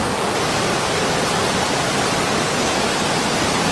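Swollen, muddy stream in flood rushing past: a steady, loud rush of turbulent water.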